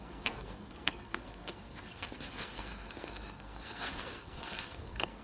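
Close-up mouth sounds of someone chewing food: scattered sharp wet clicks and lip smacks, with a soft paper-napkin rustle about four seconds in.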